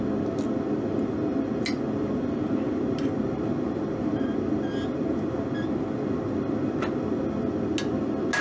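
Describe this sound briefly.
Steady rushing of a propane forge burner, with scattered light metallic clinks as steel letter stamps are picked from their wooden block and handled.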